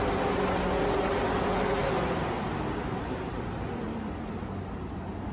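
South Western Railway Class 444 Desiro electric multiple unit drawing into the platform and slowing to a stop, its traction equipment humming with steady tones that fade over the last few seconds. Near the end the sound cuts off abruptly to a quieter background.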